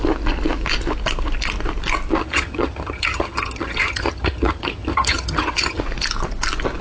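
Close-miked chewing of raw black tiger prawn: a dense, irregular run of short mouth clicks and smacks.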